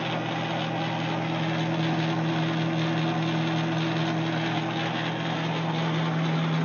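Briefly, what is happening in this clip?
1950 Craftsman 12-inch metal lathe with its half-horsepower electric motor.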